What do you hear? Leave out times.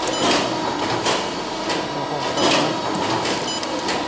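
Factory machinery running: a steady mechanical hum with a couple of steady tones, frequent irregular knocks and clicks, and now and then short high-pitched beeping.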